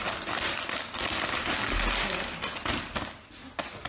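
Irregular rustling with a string of small clicks and taps close to the microphone, and a low thud about two seconds in.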